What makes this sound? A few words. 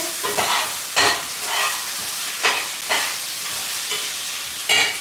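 frying rice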